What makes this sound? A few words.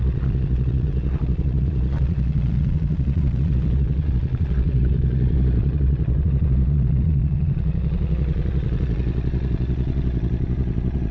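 ATV engine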